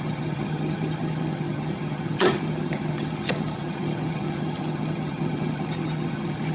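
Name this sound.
compound bow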